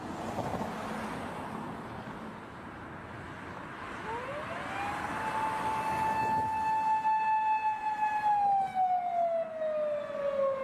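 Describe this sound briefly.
Japanese police car siren sounding one long wail.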